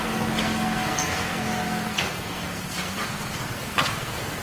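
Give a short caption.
1928 German-built steam locomotive drawing near at low speed: a low steady rumble.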